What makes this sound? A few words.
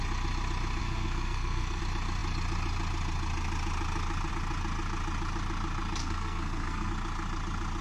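tractor engine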